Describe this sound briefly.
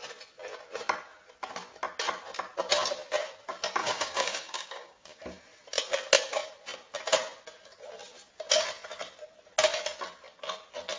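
Scissors cutting around a thin aluminium soda can: an irregular run of sharp metallic snips and crinkles, with a few short pauses.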